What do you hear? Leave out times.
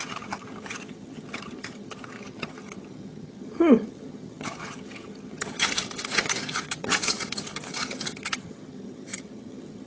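Small BeadOs plastic beads rattling and clicking in short scratchy bursts as fingers rummage through a plastic compartment tray and set beads onto a plastic pegboard.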